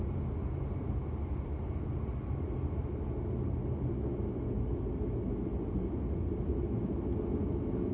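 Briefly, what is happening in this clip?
Airliner cabin noise as the plane rolls along the runway after landing: a steady low rumble of engines and wheels, heard from inside the cabin.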